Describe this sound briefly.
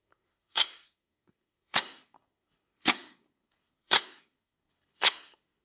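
A raw potato slid stroke by stroke across a waffle-cut mandoline slicer blade.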